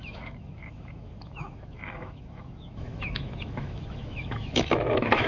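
Scattered short bird chirps over a low rumble, with a louder burst of rustling and rattling near the end as a small largemouth bass is handled and worked off the hook with pliers.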